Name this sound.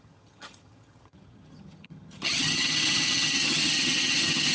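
electric drill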